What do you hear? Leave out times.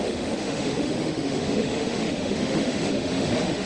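Freight cars of a passing train rolling by at close range: a steady, loud noise of steel wheels running on the rails. A locomotive horn blast cuts off just as it begins.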